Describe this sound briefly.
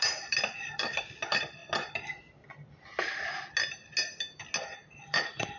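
Metal spoon stirring a drink in a ceramic mug, clinking against its sides in quick repeated strikes, with scattered clinks continuing afterwards.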